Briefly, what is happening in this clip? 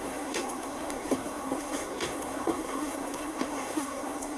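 A wooden spatula stirs and scrapes cashews frying in ghee in a nonstick pan, with irregular taps of the spatula against the pan. Under it runs the steady hum of the induction cooktop.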